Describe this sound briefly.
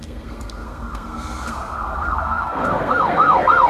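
Emergency vehicle siren coming in on a steady rising tone.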